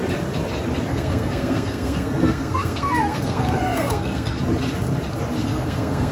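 Yorkshire terrier whimpering: a short run of thin, high whines about two and a half seconds in, wavering up and down, the last sliding down in pitch.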